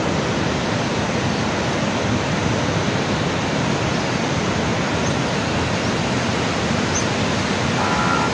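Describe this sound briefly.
A river in flood rushing past, a steady, even rushing noise.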